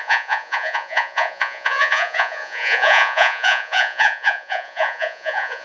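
A person laughing in a long, rapid run of short pulses, about five or six a second, without a break.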